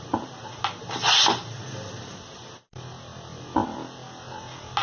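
A short hiss from an aerosol can of shaving foam as its nozzle is pressed, about a second in, with a few faint clicks and a low steady hum.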